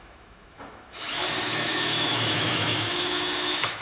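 Cordless drill running steadily for nearly three seconds, boring a hole through a sleeve drill guide of the Hettich Accura drilling jig into a cabinet side panel, then stopping abruptly. At the start the jig's template is slid into position, with a brief rub and a small click.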